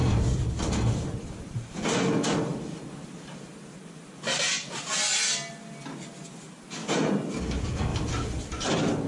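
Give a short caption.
Sheet-metal toe-board panels being handled and set into a truck cab's new floor: a run of irregular metal clanks and rattles.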